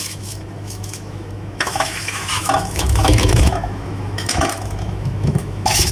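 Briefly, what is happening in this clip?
Hands wrapping a stuffed chicken thigh in plastic cling film on a stainless steel tray: scattered crinkles of the film and light clicks and clinks against the metal tray.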